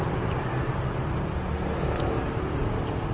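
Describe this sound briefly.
Street traffic ambience.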